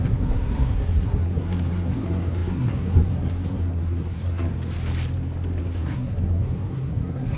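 Yamaha 190 FSH jet boat's engine idling with a steady low hum, wind buffeting the microphone over it, and a single knock about three seconds in.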